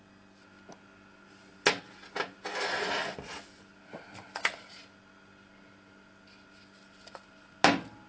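A small glass ampoule and a plastic vitamin tube being handled and set down on a stainless steel counter: several sharp knocks, the loudest near the end, with a scraping noise lasting about a second around two and a half seconds in.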